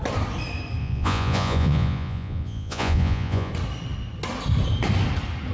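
Badminton doubles rally: rackets striking the shuttlecock in a string of sharp hits, roughly one every half second to second, with the thuds of players' feet on the court floor.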